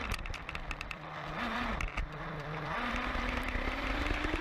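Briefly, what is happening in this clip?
Radio-controlled monster truck driving over gravel, heard from on board: its motor's pitch rises and falls as it speeds up and slows, over a constant crunching and rattling from the tyres on the stones.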